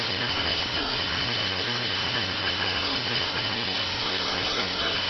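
Steady hiss with a faint electrical hum and a thin, high, steady whine: room tone and recording noise, with no distinct sound from the animal.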